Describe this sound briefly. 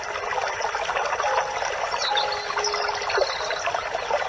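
Water trickling steadily, like a small stream.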